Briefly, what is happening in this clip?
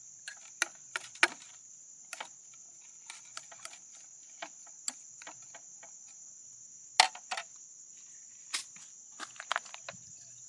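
A steady, high-pitched drone of insects, with scattered clicks and scrapes of a spoon worked in a small bowl of food.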